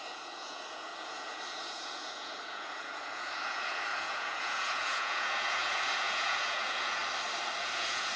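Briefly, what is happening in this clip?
Beechcraft King Air twin turboprop engines running.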